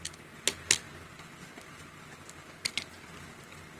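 Sharp clicks and taps from handling a compact eyeshadow palette and its box: three in the first second, then two in quick succession about three seconds in.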